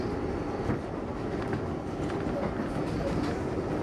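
An R142A subway train running at speed on elevated track, heard from inside the car: a steady rumble of wheels on rail with a few faint clicks over rail joints.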